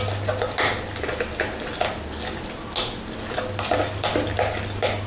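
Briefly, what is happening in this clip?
Metal spoon stirring thick moong dal bonda batter in a glass bowl.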